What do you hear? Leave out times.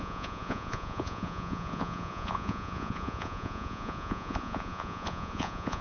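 Wet mud being handled and dripping.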